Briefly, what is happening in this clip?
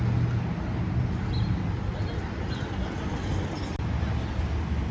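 Traffic noise: a steady low rumble of vehicle engines.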